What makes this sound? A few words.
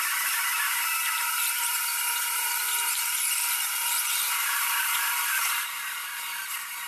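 angle grinder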